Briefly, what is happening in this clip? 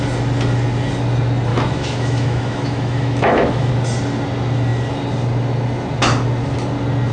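Kitchen handling sounds: scattered knocks and clicks as fish fillets and plastic trays are handled on a cutting board, over a steady low electrical hum.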